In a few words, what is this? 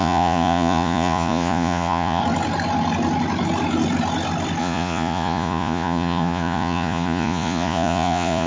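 tractor engine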